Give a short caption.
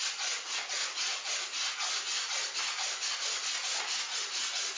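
A metal sculpture support rod being polished by hand, with rapid back-and-forth rubbing strokes that make a scratchy hiss.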